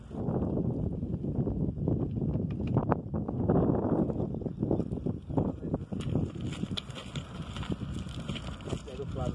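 Wind rumbling on the microphone, with indistinct voices and scattered small knocks; a short spoken word comes near the end.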